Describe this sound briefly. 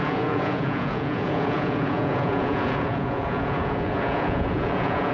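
Four Blue Angels F/A-18 Super Hornet jets flying over in formation.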